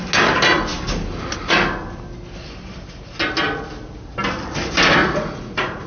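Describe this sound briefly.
Irregular knocks, clinks and scraping of hand work at a large steel loader bucket, as measuring tools are handled and set against its plate.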